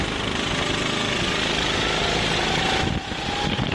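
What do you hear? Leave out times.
Racing kart engine at full throttle, heard from the driver's seat, its pitch climbing along the straights and dropping back into the corners, over a loud rushing noise.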